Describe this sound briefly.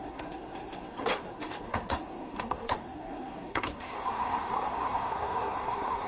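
Milling machine spindle running with a steady hum while a small end mill cuts metal held in the vise, with a few sharp clicks.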